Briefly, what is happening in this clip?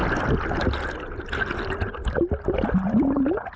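Creek water rushing and bubbling, heard from a camera submerged in the stream.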